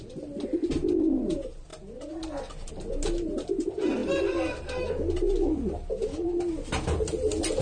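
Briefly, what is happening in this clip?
Domestic pigeons cooing over and over, a low rolling coo repeated without a break, with a few sharp clicks in between.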